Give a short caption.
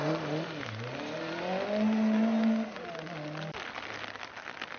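Classic rally car engine at full throttle, the revs climbing and falling several times through gear changes as it passes.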